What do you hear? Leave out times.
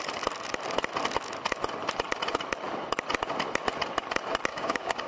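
Fireworks firing at close range from the launch site: a dense, continuous stream of rapid launch pops from multi-shot cakes and comets, with no gap.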